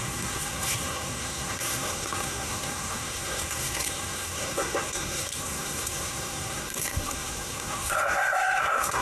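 A rooster crows once, loud, starting a little under eight seconds in and lasting about a second and a half. Scattered small clicks and crackles come from garlic cloves being peeled by hand.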